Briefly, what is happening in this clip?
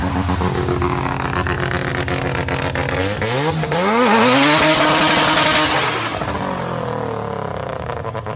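Mazda RX-7 engine revving hard.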